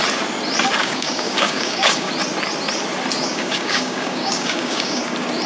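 A bird's short, high, rising chirp repeated about twice a second, with scattered light crackles and clicks of dry leaves and a twig, the loudest about one and a half seconds in.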